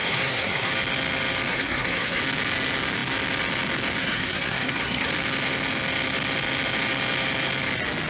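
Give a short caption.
Multiplex Easy Star's electric motor and pusher propeller whining steadily, heard loud through the onboard camera's microphone along with wind rush.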